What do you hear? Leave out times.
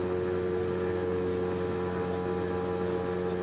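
Lake Amphibian's pylon-mounted piston engine and pusher propeller running with a steady drone, heard inside the cabin.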